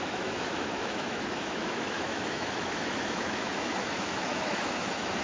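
Steady rushing of a spring-fed stream running fast over rocky shallows.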